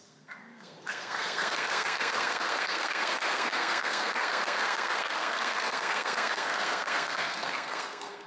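Church congregation applauding: clapping swells up about half a second in, holds steady, and dies away near the end.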